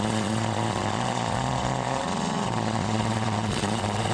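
Cummins inline-six turbo diesel running hard under load, its pitch holding fairly steady with a brief dip about two seconds in. The engine is missing on a cylinder, which the owner first suspects is an injector hung open.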